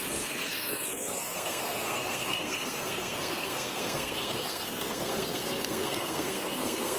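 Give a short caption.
Water rushing and splashing along a log flume ride's trough as the log boat floats through it, a steady rushing noise.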